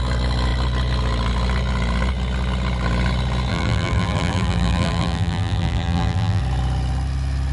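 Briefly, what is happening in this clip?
Diesel engine sound from heavy earthmoving machines.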